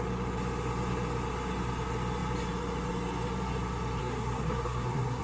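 Rice combine harvester's engine running steadily at an even pitch.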